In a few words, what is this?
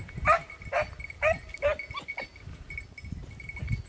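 dog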